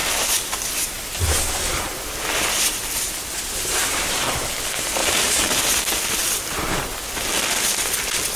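Hands squeezing and pressing into a heap of crushed reformed gym chalk: soft, crunchy crumbling and powdery rustling that swells and fades with each press, with a sharper crackle about eight seconds in.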